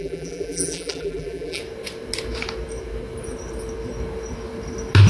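Hands working faux fur on a sweatshirt: a few faint small clicks in the first few seconds, then a single sharp thump about five seconds in, the loudest sound, over a faint steady hum.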